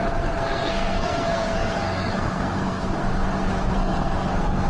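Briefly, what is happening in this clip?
Motorboat engine running out on the river, growing steadily louder as it comes closer.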